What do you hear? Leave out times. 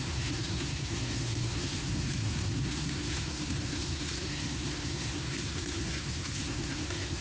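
Bacon-cut pork belly slices sizzling in hot oil in a non-stick frying pan: a steady sizzle with frequent small crackles and pops. A steady low hum runs underneath.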